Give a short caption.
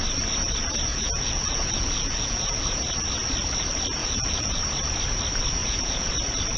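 Night insects, crickets, chirping and trilling: a fast pulsing chirp over a steady high trill, with a few faint clicks.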